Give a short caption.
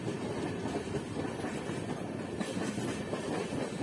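Coaches of an express passenger train running on rails, heard from an open doorway: steady wheel-on-rail noise with clickety-clack over rail joints.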